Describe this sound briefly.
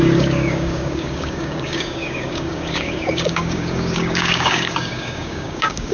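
Sounds of outdoor cooking work: liquid being poured and scattered small knocks, with chickens clucking in the background.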